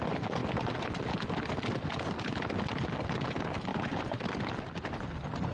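Hoofbeats of several horses galloping together on a dirt road, a dense, continuous clatter that eases off slightly near the end.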